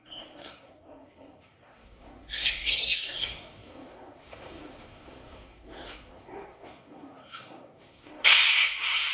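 Sulphur-crested cockatoo giving loud, harsh screeches: a short one about two and a half seconds in and a longer one near the end, with quieter scattered animal noises between.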